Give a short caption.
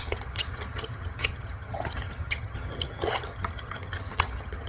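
Close-miked chewing of soft dumplings in a thick sauce.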